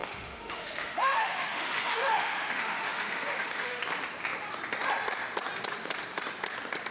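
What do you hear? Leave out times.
Badminton being played in a large sports hall: sharp racket strokes on the shuttlecock and shoes squeaking on the court floor, mixed with voices in the hall.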